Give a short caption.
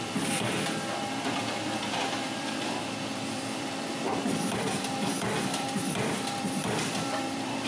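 Amada Vipros 357 Queen CNC turret punch press running.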